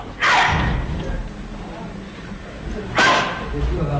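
Two short, loud shouts, one about half a second in and one about three seconds in, of the kind martial artists give with each technique in a demonstration.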